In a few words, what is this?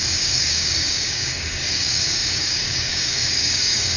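spray gun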